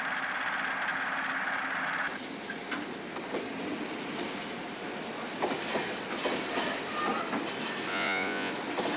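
Railway wagons moving in a yard: a BR brake van's wheels running along the track, then scattered metallic clicks and clanks. A thin, steady high squeal comes in near the end.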